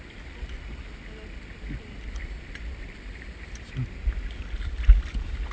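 Water sloshing around waders in a shallow stream, under a low rumble of wind and handling on a body-worn microphone, with a few soft knocks, the loudest about five seconds in.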